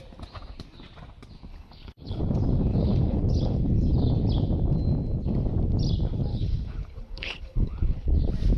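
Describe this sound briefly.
Horse cantering on a sand arena: hoofbeats in a steady rhythm. Wind rumbles on the microphone in loud gusts.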